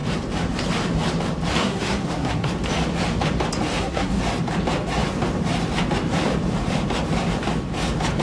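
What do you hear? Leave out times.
Shoji paper being rubbed and brushed down by hand onto the ribs of an Akari paper lamp shade on its wooden form: quick, repeated scratchy strokes.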